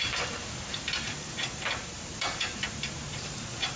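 Irregular light metal clicks and ticks of a bolt and Nylock nut being fitted by hand into a steel wishbone brace, with one sharper click about two and a half seconds in.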